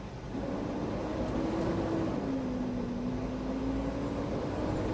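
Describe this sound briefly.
Semi-truck diesel engine heard from inside the cab, pulling away and accelerating.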